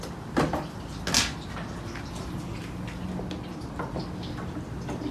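A few short household knocks and clicks over a quiet room background, with one sharper, louder click about one and a half seconds in.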